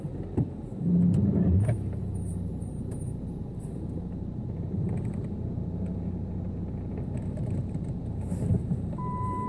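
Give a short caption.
Car driving, heard from inside the cabin: a steady low engine and road rumble that grows louder as the car picks up speed.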